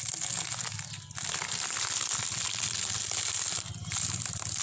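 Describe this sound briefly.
Motorbike tyre rolling over homemade candy balls wrapped in clear plastic, crushing them with a crackling crunch and crinkling of the wrappers. A steady low hum runs underneath.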